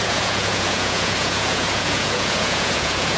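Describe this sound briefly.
Small waterfall pouring over a broad rock ledge: a steady, unbroken rush of whitewater.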